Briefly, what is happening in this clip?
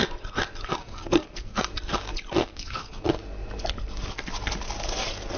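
Crushed ice dusted with matcha powder being bitten and chewed close to a microphone.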